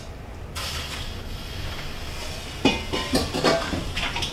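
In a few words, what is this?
water tap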